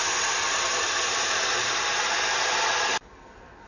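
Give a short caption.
Comgrow Z1 Pro 20 W diode laser cutting plywood.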